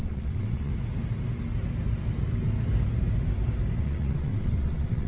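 Steady low rumble of a car driving along a road, heard from inside the cabin, with a single sharp click near the end.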